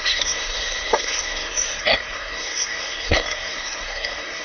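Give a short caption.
A few sharp knocks and clicks.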